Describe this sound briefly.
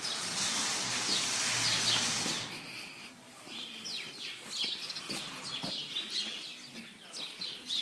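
Many small birds chirping and twittering together, a dense, unbroken run of short high calls.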